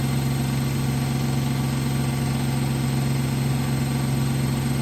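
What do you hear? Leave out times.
AEG Lavamat front-loading washing machine running late in a full wash programme, a loud, steady hum that holds one pitch without change.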